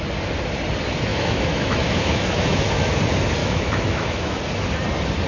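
Sea surf breaking and washing over rocks at the shoreline, a continuous rushing of waves, with some wind rumble on the microphone.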